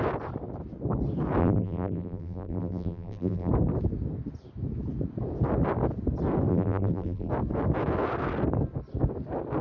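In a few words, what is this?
wind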